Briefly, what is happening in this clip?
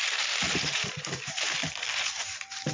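A clear plastic bag crinkling and rustling as it is handled, with a few light knocks.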